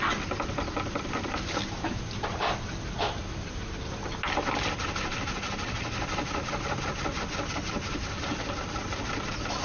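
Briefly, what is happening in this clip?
A small sanding block rubbed back and forth by hand over a car's wet painted fender, a soft repeated scratching as clear-coat runs are sanded flat. A few sharp clicks stand out.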